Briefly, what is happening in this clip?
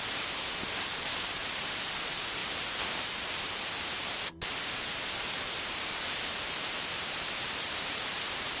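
Loud, steady static hiss like white noise, strongest in the highs, starting abruptly.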